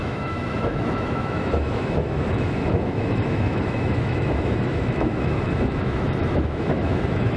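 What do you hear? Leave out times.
New York City subway train running through the station, with a steady high whine and wheels clicking over rail joints.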